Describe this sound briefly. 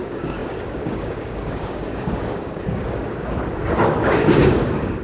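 CSX freight train rolling past.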